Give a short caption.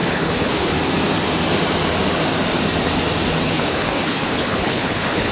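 Massey Ferguson 7618 tractor's six-cylinder diesel working steadily under load as it pulls a five-furrow plough through the soil: an even, unbroken rushing drone.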